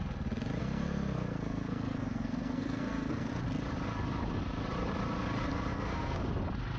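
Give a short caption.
Dirt bike engine running at low revs while the bike crawls over rocky trail.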